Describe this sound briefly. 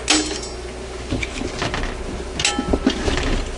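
Hands working on a suitcase record player's tone arm and mechanism.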